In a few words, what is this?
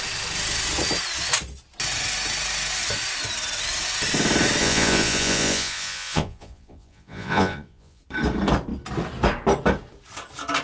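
power drill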